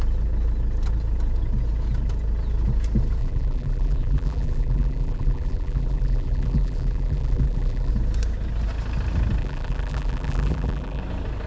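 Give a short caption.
A Land Rover driving off-road over grassland, heard from inside the cabin: a steady low engine and tyre rumble.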